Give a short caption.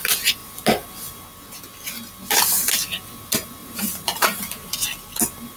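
Tarot cards being handled and laid out.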